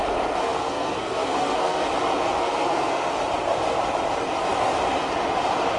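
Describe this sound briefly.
Railway carriage running along the line, a steady noise of wheels on rails heard from inside the coach, no longer buffeted by wind on the microphone.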